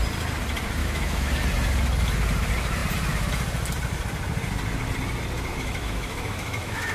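Road traffic: a motor vehicle's engine rumble that swells about one and a half seconds in and then slowly fades.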